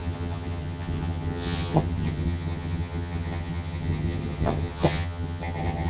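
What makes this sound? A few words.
coloured pencil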